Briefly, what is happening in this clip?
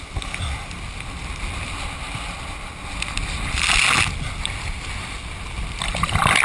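Choppy whitewater sloshing and splashing against a camera held at the water's surface, a steady rush of water.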